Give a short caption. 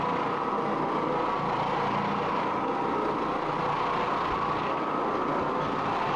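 Oreck Orbiter floor machine running with its nylon carpet brush scrubbing carpet: a steady motor hum with a mid-pitched whine over brushing hiss.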